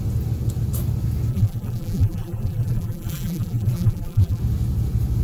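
A steady low rumble throughout, with a few faint clicks and rustles from someone eating salad with a plastic fork from a paper bowl.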